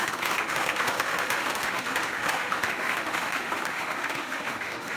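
A roomful of guests applauding, dense clapping that slowly tapers off toward the end.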